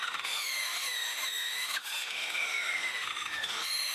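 Circular saw whining as it cuts through a rattan furniture frame, its pitch dipping and recovering as the blade bites in. In the second half the pitch slides slowly downward as the blade loads up in the cut.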